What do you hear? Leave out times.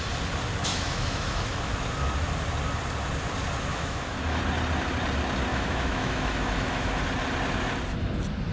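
Scania S650's 16.4-litre V8 truck running with its cement tanker, a steady low engine and road rumble.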